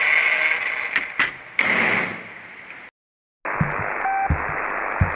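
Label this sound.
static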